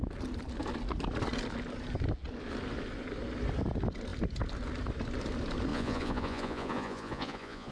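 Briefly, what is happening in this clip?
Wind buffeting a GoPro's microphone as a mountain bike descends a rough downhill trail. Under it are steady tyre noise over dirt and rock, with frequent short knocks and rattles from the bike on the rough ground.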